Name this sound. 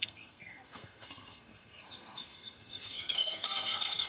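liquid pouring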